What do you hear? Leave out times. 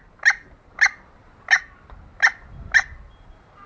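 Female green junglefowl calling to draw a male.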